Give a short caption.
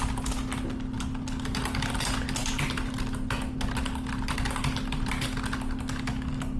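Typing on a computer keyboard: irregular, quick key clicks, over a steady low hum.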